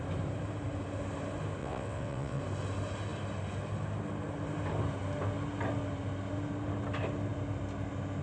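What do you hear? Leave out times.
Komatsu PC200 excavator's diesel engine running steadily while it works.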